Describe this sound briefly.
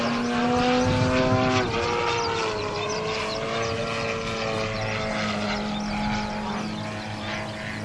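Radio-controlled aerobatic model plane's engine and propeller running in flight.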